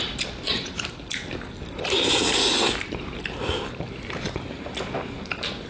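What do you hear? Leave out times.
Close-miked chewing and biting of pizza with a crisp, flaky crust: scattered small crunches and mouth clicks.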